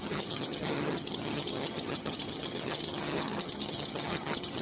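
Aerial fireworks shells bursting overhead: a loud, dense, continuous run of crackles and pops from several bursts going off together.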